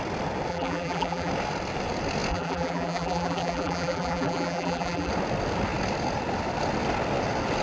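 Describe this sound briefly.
Class 31 diesel-electric locomotive's English Electric V12 engine running under power at the head of the train, heard from an open carriage window behind it, mixed with steady wind and wheel-on-rail noise.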